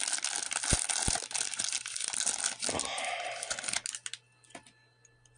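Foil wrapper of a Donruss Optic football card pack crinkling and tearing as it is ripped open by hand, stopping about four seconds in.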